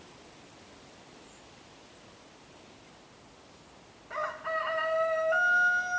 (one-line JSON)
{"title": "rural atmosphere, a. m. - Propach, rooster", "latitude": "50.85", "longitude": "7.52", "altitude": "263", "timezone": "GMT+1"}